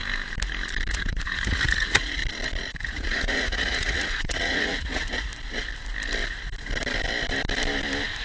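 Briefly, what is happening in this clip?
Dirt bike engine running under way, its pitch rising and falling as the throttle is worked, with heavy wind rumble on the microphone.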